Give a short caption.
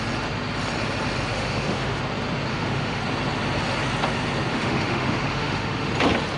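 Flatbed tow truck's engine running steadily while its winch pulls an overturned car back upright.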